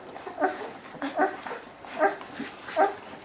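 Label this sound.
puppy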